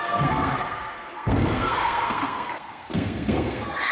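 Skate wheels rolling on wooden skatepark ramps, with a hard thud of a landing about one and a half seconds in and two smaller knocks near the end, over the chatter of a crowd of children.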